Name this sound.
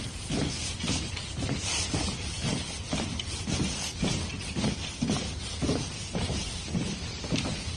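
footsteps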